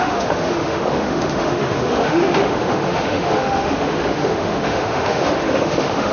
Alexanderplatz - subway, steps
Berlin, Alexanderplatz, sunday evening, subway U5/U2, stairs and steps
Berlin, Germany, December 2009